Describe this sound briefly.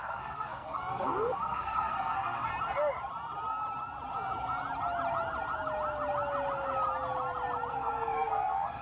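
Several vehicle sirens sounding at once, overlapping.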